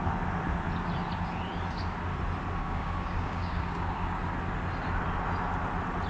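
Steady outdoor background hiss with a few faint bird chirps.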